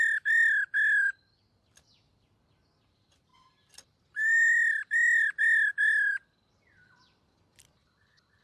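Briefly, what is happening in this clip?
Black-throated laughingthrush calling in five loud bursts, each a quick run of four to six clear, whistled notes that rise and fall.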